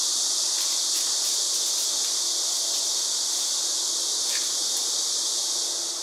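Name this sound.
insects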